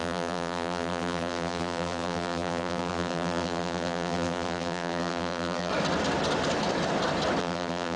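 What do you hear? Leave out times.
Indian Railways diesel locomotive engine running with a rhythmic throb as the locomotive approaches slowly on the curve.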